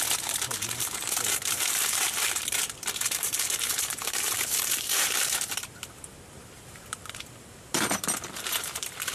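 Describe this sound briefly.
Plastic instant-ramyeon packets crinkling and being torn open.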